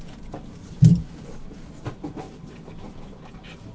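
A small hand blade slitting the seal along the edge of a cardboard trading-card box, with faint scratching and light ticks and one sharper knock about a second in as the box is handled.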